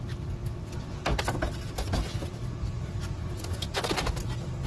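A few light knocks and taps from handling a wooden strip and a cordless drill, a couple about a second in and a cluster near four seconds as the strip is set against the ceiling.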